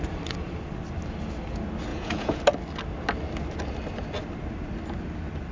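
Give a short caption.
Scattered sharp clicks and fumbling of a plastic wiring connector being worked by hand onto the windshield washer pump.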